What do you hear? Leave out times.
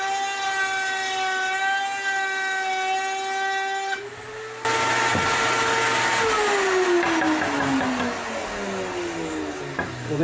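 Benchtop router table motor whining at high speed as a quarter-inch straight bit cuts a groove along a board, the pitch wavering slightly as the bit loads and unloads.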